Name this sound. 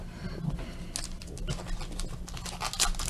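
foil wrapper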